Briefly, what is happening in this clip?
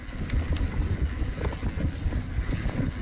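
Wind buffeting the microphone of a mountain bike's point-of-view camera at speed, over the rumble of tyres on a rough dirt track. Occasional sharp clatters come from the bike jolting over bumps.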